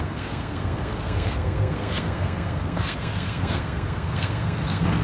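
Tailor's chalk scratching on fabric as lines are marked along a ruler: a series of short, quick strokes over a low steady hum.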